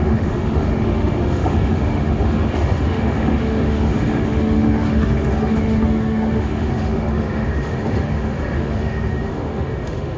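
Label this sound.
machinery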